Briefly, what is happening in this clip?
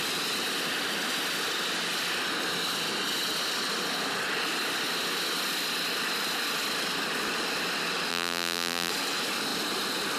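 NLB Spin Jet rotating ultra-high-pressure water-jet tool blasting a floor surface at 40,000 psi: a loud, steady hissing rush of water jets.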